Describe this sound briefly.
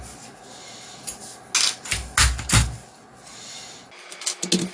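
Keycaps being pried off a Geekstar/Deck Hassium Pro 108 mechanical keyboard with a ring-shaped wire keycap puller and set down on the desk.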